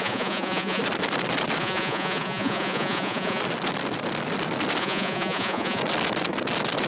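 Johnson 150 outboard motor running steadily at planing speed, largely buried under heavy wind buffeting on the microphone and the rush of water off the hull.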